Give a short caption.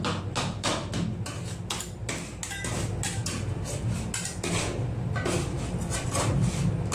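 Metal spatula blades chopping and scraping on a metal cold plate as kiwi slices are chopped into the ice-cream base.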